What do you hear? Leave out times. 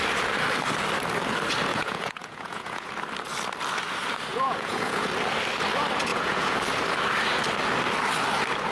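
Ice hockey play on an outdoor rink: players shouting and calling out over the scrape of skates on the ice, with a couple of sharp knocks from sticks and puck.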